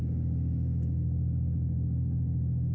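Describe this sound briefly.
Steady engine and road drone heard from inside the cab of a 22-year-old Ford Ranger cruising at an even speed.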